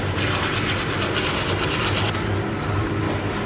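Manual toothbrush scrubbing teeth in quick, rhythmic back-and-forth strokes that stop about two seconds in.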